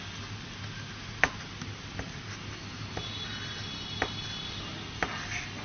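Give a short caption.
Pen on paper.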